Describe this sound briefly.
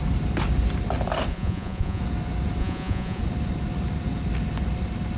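Steady low rumble of a vehicle engine idling close by.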